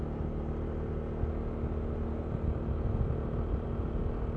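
A vehicle's engine and road noise at a steady cruise: an even low hum and rumble that holds level throughout.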